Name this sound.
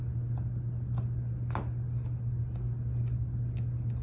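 marker on slime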